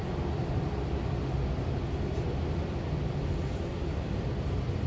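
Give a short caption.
Steady engine and road rumble heard from inside a moving city bus.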